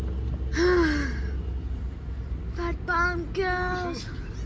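Ford Transit Connect van driving at motorway speed, heard from inside the cabin as a steady low drone of engine and road noise. A child's high voice makes one short falling sound about a second in, then a few short sung or spoken syllables near the end.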